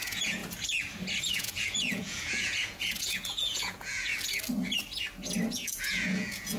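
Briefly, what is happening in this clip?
Birds chirping and calling throughout, with crows among them, over small clicks of a knife cutting through raw turnip held in the hand.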